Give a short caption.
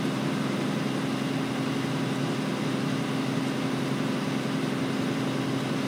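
Diesel engine of a Daewoo 255 excavator working as a skyline winch, running steadily at a constant pitch while the winch hauls the carriage and logs along the skyline.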